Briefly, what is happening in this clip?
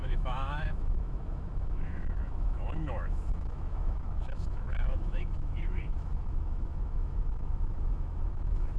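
Steady, loud low rumble of road and wind noise heard from inside a car cruising at highway speed.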